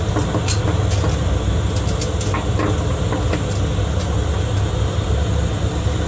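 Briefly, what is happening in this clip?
Steady low rumble throughout, with scattered light clicks and rustles as leafy greens are handled and pushed into a basin of salted water.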